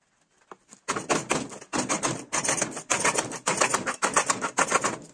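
Homemade spring-loaded plunger vegetable chopper, built in a plastic jar, pumped rapidly onto a wooden chopping board to chop onion: a fast clatter of blade strikes starting about half a second in, with a short break near the end.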